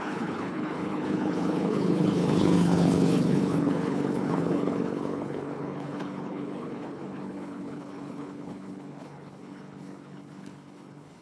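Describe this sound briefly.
Road traffic, with cars passing one after another.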